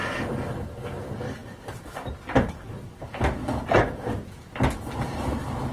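Vernon lathe carriage cranked along the bed by its handwheel, scraping at first and then clunking several times at irregular intervals as it binds and jams. The owner suspects chips wedged under the carriage.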